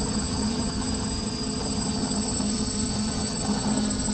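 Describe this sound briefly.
Quadcopter's electric motors and propellers running steadily in flight, a constant hum with a high whine over a rush of air, heard from the onboard camera.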